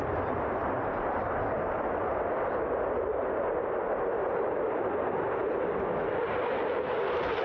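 Eurofighter Typhoon jet, its twin EJ200 turbofans making a loud, steady rushing noise as it flies its display. The sound grows louder and brighter near the end as the jet comes closer.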